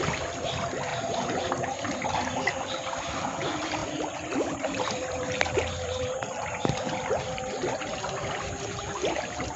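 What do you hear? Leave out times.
Tilapia churning and splashing at the surface of a floating net cage as feed is thrown in: a steady wash of many small splashes, with a couple of louder ones.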